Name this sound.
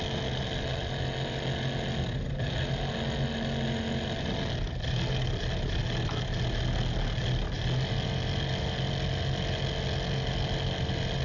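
model tractor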